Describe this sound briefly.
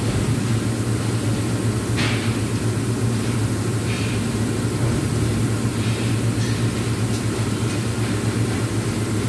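Steady low hum of submerged arc welding equipment running.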